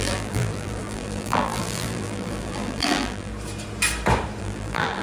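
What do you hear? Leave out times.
Meat cleaver chopping raw beef on a wooden log chopping block.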